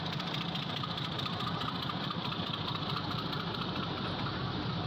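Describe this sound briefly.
Diesel locomotive engine running steadily as it hauls a passenger train slowly past, growing a little louder over time as it comes closer.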